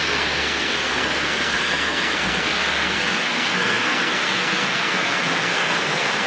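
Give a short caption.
OO-gauge Hornby model train running on its track: two Class 5 model steam locomotives hauling a long rake of coaches, with a steady, even rushing whirr of the motors and the wheels on the rails.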